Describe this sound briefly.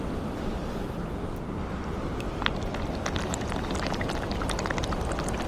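Ocean surf washing onto a beach.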